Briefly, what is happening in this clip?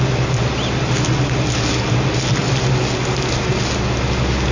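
Merauke blue-tongued skink chewing a salad of arugula, bok choy and mango: small, irregular crunching and clicking bites, over a steady low hum.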